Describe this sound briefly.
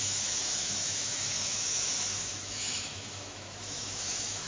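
Hissing, rustling paper sounds that swell and fade in three long waves.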